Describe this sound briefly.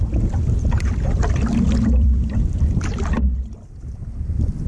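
Wind buffeting the microphone while choppy lake water splashes against the bow of a canoe.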